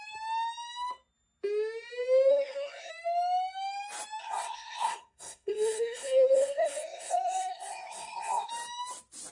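Notifier DVC voice-evacuation system sounding the Notifier slow whoop alarm tone through its speakers: repeated rising whoops, each climbing steadily for about three and a half seconds with a short break between, the sign that the fire alarm panel is in alarm after a smoke detector was tripped. From about three and a half seconds in, a fast run of short spurts from an aerosol smoke-test can sprayed at the detector joins the whoops.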